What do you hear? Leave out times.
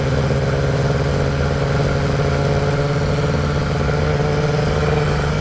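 Kawasaki ZX-10R's inline-four engine with a Graves race exhaust, running at a steady cruise in traffic over road noise.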